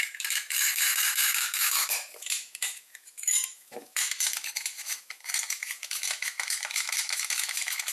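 Metal parts of a stainless steel kitchen sink basket strainer clinking and scraping in the hands as the pressure cup, lock nut and brass tailpiece are fitted and screwed together: a run of quick small clicks and scrapes that stops near the end.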